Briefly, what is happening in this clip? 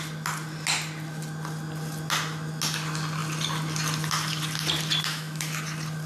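A teaspoon clinking and scraping against a small glass bowl while stirring a thick mashed egg-yolk filling, in light, irregular taps, over a steady low hum.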